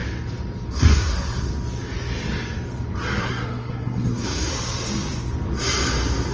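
A kettlebell set down on a floor mat with a dull thump about half a second in, then a series of loud, hissing breaths, about one a second, as the lifter recovers from a set of kettlebell swings.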